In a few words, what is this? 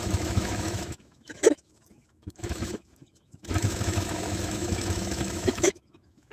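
sewing machine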